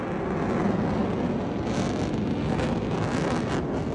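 Fighter jet's engines flying a low pass: a loud, steady rushing rumble that swells about half a second in, with crackling in the second half. Wind buffets the microphone.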